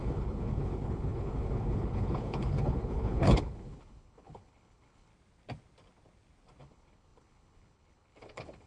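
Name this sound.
car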